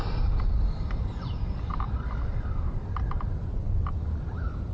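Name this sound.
RC car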